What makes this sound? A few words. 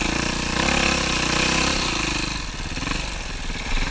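dirt bike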